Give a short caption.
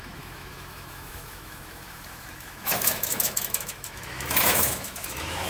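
Pickup truck engine running while it tows a battered demolition derby car, with loud clanks and bangs of loose body metal and a few short high squeals.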